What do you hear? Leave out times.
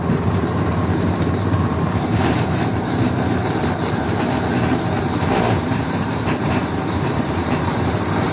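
Electric countertop blender running steadily, blending a load of chopped vegetables in vinegar.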